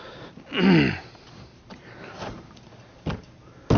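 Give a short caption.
The plastic back housing of a Dri-Eaz LGR 7000XLi dehumidifier being slid and seated onto the unit.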